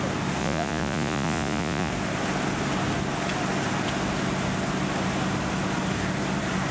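Fire engine's engine running steadily beside the fire, with a steady rushing hiss over it.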